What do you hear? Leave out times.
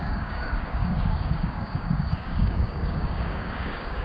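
Wind buffeting the microphone in uneven gusts, with faint bird calls in the background.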